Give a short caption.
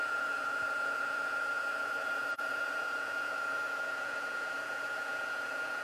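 Embossing heat tool running steadily: an even blowing hiss with a high, steady whine, melting black embossing powder on a stamped image.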